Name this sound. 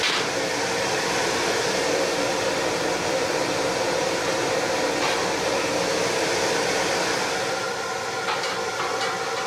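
welder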